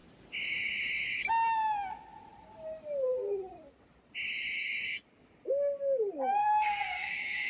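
Owl calls: three harsh screeches, each about a second long and starting and stopping abruptly, with falling whistled notes in between.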